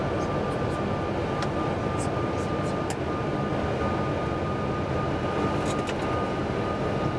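Steady loud rush of airflow and engine noise inside a Boeing 747-400 cockpit in the climb, with a thin steady high whine over it and a few faint clicks.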